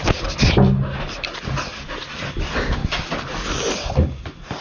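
A pit bull panting and snuffling at close range, with a short low whine about a second in.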